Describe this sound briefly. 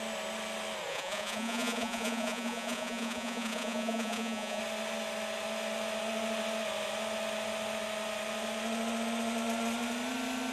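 FPV drone's electric motors and propellers whining, the pitch rising and falling with throttle. It holds a steady hum for long stretches.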